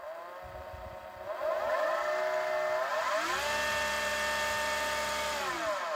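Electric outboard motor spinning up on a hand throttle, running free with no load: a whine that rises in pitch in two steps, about one and a half and three seconds in, holds steady at full throttle, then falls away and stops at the end.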